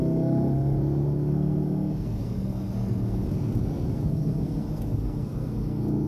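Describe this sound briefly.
VW Golf VII R's turbocharged 2.0-litre four-cylinder engine heard from inside the cabin at speed on a soaking-wet track. Its pitch climbs and falls as it pulls and lifts, with several sudden steps at gear changes, over steady tyre, road and spray noise.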